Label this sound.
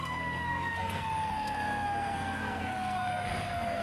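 siren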